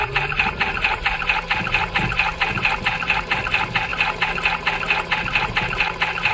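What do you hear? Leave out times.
Toy washing machine running its drum spin.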